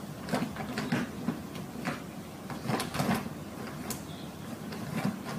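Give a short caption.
A cat eating and chewing its food.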